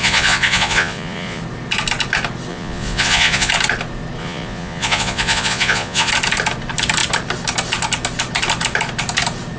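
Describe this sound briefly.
Typing on a GMMK mechanical keyboard fitted with Kailh Box Jade clicky switches and foam padding in the case: fast runs of key clicks in bursts with brief pauses.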